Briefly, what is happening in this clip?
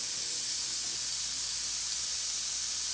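Rendered beef and chorizo fat sizzling steadily in a cast-iron skillet as a spoon scrapes out the browned meat.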